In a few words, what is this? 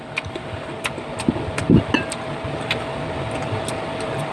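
bowls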